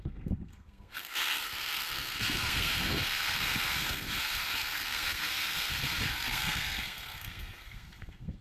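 A power drill runs steadily for about six seconds, starting about a second in and winding down near the end, with knocks and handling thumps before and after.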